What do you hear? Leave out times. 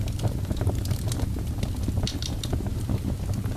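Fireplace fire burning with a steady low rumble and frequent small, sharp crackles at irregular intervals.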